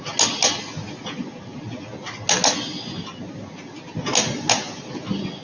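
Three pairs of sharp clicks about two seconds apart: a computer mouse button pressed and released about a quarter second later, once for each smudge stroke.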